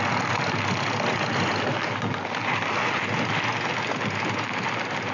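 Fat-tyre electric mountain bike rolling over a rough dirt road: tyre crunch with the bike rattling, growing quieter as it slows.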